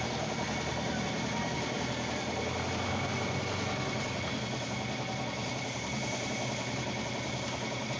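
Air compressor running steadily, a continuous even mechanical hum with a faint high steady whine.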